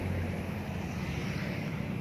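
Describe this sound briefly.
Motorcycles and other road traffic passing close by on a highway, small engines humming and tyres hissing, swelling several times as vehicles go by.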